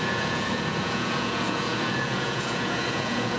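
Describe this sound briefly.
CNC-converted metal shaper running, its drive motor and gearing making a steady mechanical noise with a faint whine.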